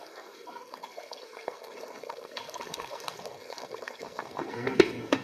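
Thick onion-tomato chicken masala bubbling in a pot on a gas stove, with many small pops, as chopped green chillies are dropped in. A sharper click comes about five seconds in.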